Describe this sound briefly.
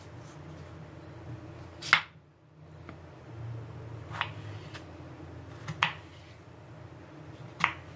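Chef's knife cutting raw peeled potato into strips and knocking on a wooden cutting board.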